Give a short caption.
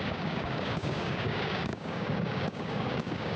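Aerial fireworks display.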